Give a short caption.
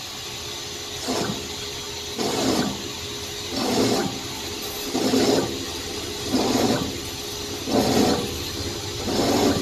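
Grizzly G0602 CNC lathe parting off a turned pulley.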